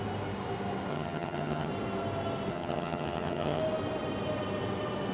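JR East E2 series Shinkansen train moving past slowly over a steady rumble of wheels on rail. Its traction motors whine in several tones that fall gradually in pitch, the sign of the train slowing down.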